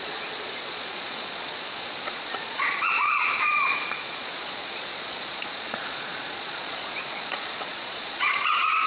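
Red junglefowl rooster crowing twice, short crows about five seconds apart, over a steady high-pitched drone of crickets.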